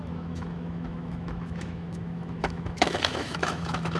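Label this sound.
caster board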